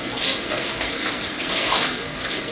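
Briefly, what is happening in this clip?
Water running from a sink tap, with uneven splashing.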